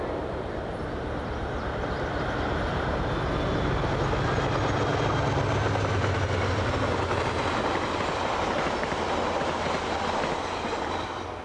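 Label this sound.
passenger train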